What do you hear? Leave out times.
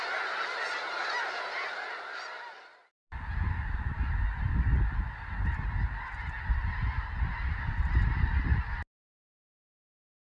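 A large flock of geese honking, a dense chorus of many overlapping calls.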